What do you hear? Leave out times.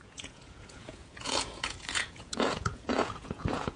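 Close-up eating sounds: irregular crisp crunches and chewing, as raw vegetables are bitten and chewed.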